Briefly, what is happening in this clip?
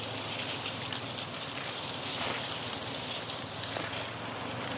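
Steady low buzzing hum of a colony of wild honey bees massed on the tree trunk and flying around the nest, with a thin high steady drone above it. A few light clicks and rustles come from the climber's handling.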